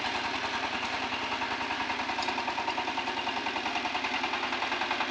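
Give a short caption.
Kirloskar Mega T15 power tiller's single-cylinder diesel engine running steadily as it puddles a flooded paddy field, a fast, even chugging that grows slightly fainter as the machine moves off.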